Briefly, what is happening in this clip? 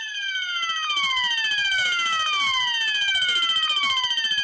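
A fire alarm system in full alarm, with several notification appliances sounding together: a horn repeating a falling sweep tone over and over, a steady high-pitched horn tone, and an electric fire bell ringing.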